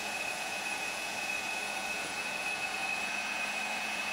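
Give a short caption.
Hydraulic pump of a JX F1650 RC truck crane running steadily with a whining hum while the boom is worked.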